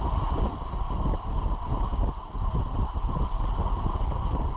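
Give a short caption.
Wind buffeting the microphone of an action camera on a road bicycle at about 25 mph, mixed with the steady rumble of the tyres on asphalt.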